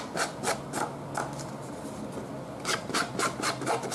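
Distress ink pad swiped along the edges of a sheet of patterned paper to ink them. Each swipe is a short scratchy rub, about three or four a second, in a run at the start and another near the end, with a pause of about a second and a half between.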